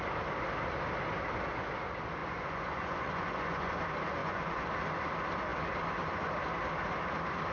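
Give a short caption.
DD51 diesel-hydraulic locomotive with its twin diesel engines idling close by, a loud, steady drone.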